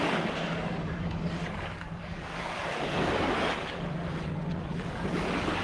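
Small waves washing up on a sandy shore, the surf noise swelling and fading every couple of seconds, with wind buffeting the microphone and a steady low hum underneath.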